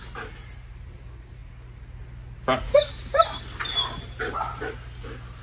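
A dog whining and giving short yips, starting about two and a half seconds in, a string of brief high-pitched calls, some falling in pitch.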